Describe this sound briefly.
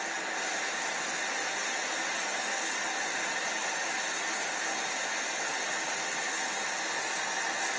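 PMR double-acting V-twin oscillating model steam engine, steamed by a Saito BT1L boiler, running fast: a loud, steady buzzing whir mixed with hiss.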